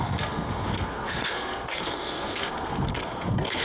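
Footsteps of a person walking on a sandy dirt road, about two steps a second, with low rumble from wind and camera handling.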